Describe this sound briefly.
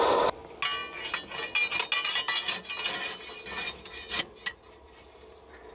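A miniature steam locomotive's steam blower hisses steadily, a loud even rush with a held tone, drawing the fire up hard.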